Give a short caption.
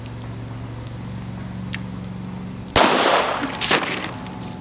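FN 1910/22 pistol firing 9 mm short (.380 ACP).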